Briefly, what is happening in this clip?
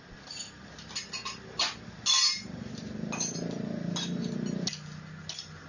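Metal tools and steel parts clinking and knocking sharply and irregularly.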